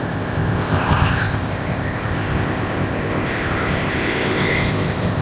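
Road traffic: cars and motorbikes passing close by, a steady wash of engine and tyre noise.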